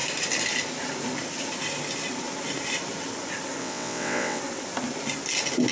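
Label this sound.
straight razor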